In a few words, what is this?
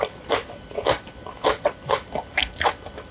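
eating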